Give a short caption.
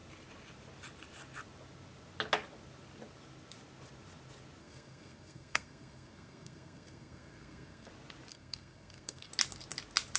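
Small metal spatula scraping and crumbling a pressed powder makeup cake out of its plastic compact, in scattered scratchy strokes with sharp clicks and taps of the case.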